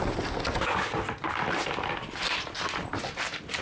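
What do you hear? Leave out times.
Cardboard packaging scraping and rustling, with a few sharp knocks, as a solar panel is slid out of its box.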